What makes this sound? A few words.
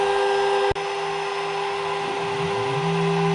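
CNC router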